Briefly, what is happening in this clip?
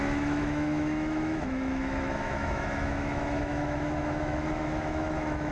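Onboard sound of a Legends race car's motorcycle-derived four-cylinder engine at racing revs.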